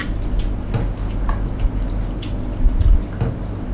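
Eating sounds: metal forks tapping and scraping in ceramic baking dishes while picking through wet noodles, a scatter of light clicks, with a duller knock about three seconds in.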